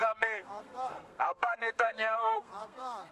Soundscapes > Urban
Manifestation in Brussels / A bat paul kagame
13 th of February 2025, Brussels : national manifestation / demonstration for public services and purchasing power 13 février 2025, Bruxelles : manifestation / grève nationale pour les services publics et le pouvoir d'achat Recorded with Microphone = Sanken CMS-50 (MS) decoded in STEREO Recorder = Sound Devices MixPre 3 I REF = 25_02_13_12_46